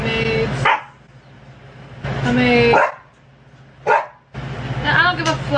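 Pet dogs whining and barking: a held whine, a rising whine about two seconds in, then a quick run of yips and whines near the end.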